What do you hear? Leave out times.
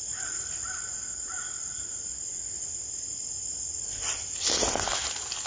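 Steady high-pitched drone of insects.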